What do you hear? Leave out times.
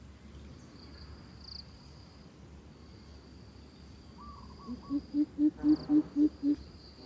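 Greater coucal calling.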